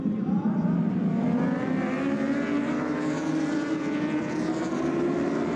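A pack of racing motorcycles running at high revs, many engine notes layered together and slowly rising in pitch as the bikes accelerate.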